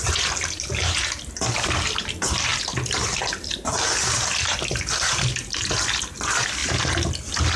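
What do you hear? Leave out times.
A hand squishing and kneading raw chicken pieces into a masala, corn flour and ginger-garlic paste marinade in a metal bowl.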